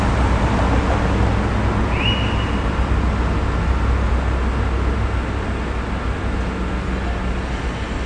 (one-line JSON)
{"title": "Seidlstraße, München, Deutschland - underpass, little traffic, in the evening", "date": "2020-07-06 23:20:00", "latitude": "48.14", "longitude": "11.56", "altitude": "531", "timezone": "Europe/Berlin"}